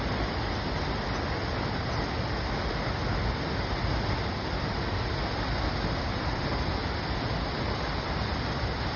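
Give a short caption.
Tall waterfall plunging down a cliff into a pool: a loud, steady rush of falling water that holds even throughout.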